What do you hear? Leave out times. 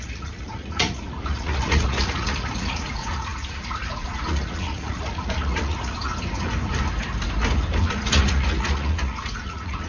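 Wort running and dripping out of a squeezed brew-in-a-bag grain bag into the stainless kettle below, with scattered clicks and rustles throughout.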